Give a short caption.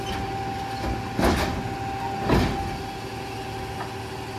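Pak-Mor rear loader garbage truck's diesel engine running with a steady hydraulic whine as the packer blade cycles, compacting construction and demolition waste. Wood and debris in the hopper crack and bang sharply several times as they are crushed.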